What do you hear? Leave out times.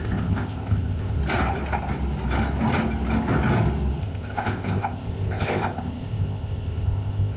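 Hydraulic excavator's diesel engine running steadily under load, with scattered sharp clanks and knocks from the bucket and rock as it works.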